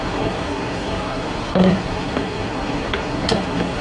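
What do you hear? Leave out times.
A hand ratchet being worked on the bolts of a train's pneumatic brake dump valve.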